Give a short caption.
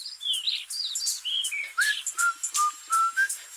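Birdsong.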